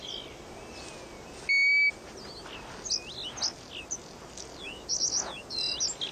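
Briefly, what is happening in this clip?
European golden plover calling from its nest.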